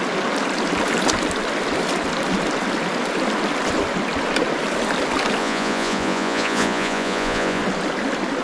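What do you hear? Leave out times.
A small creek running steadily over rocks, a constant rushing and babbling of flowing water with a few faint ticks in it.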